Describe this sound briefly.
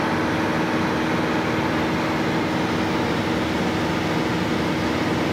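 Cessna light aircraft's engine and propeller running steadily in cruise, heard from inside the cabin as an even drone with a low hum of several steady tones.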